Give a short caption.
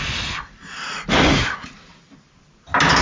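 Hand chisel and utility knife paring and scraping out a shallow recess in the MDF edge of a door, an irregular run of cutting and scraping with several sharp knocks of tool on wood.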